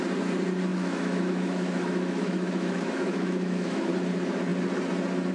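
Motorboat engine running at a steady speed on a river: a constant low drone with water and wind rush over it, which stops suddenly just before the end.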